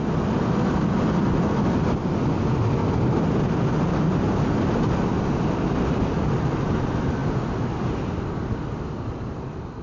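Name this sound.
motorcycle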